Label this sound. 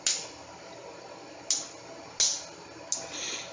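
plastic snapping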